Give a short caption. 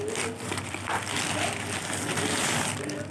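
Grey plastic courier mailer bag crinkling and rustling as a cardboard box is pulled out of it.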